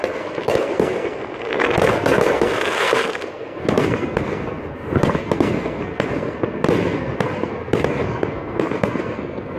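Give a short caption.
Aerial fireworks going off without a break.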